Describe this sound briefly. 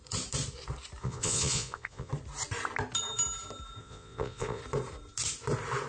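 Hard plastic of a portable camping fan being handled.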